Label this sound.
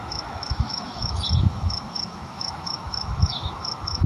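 cricket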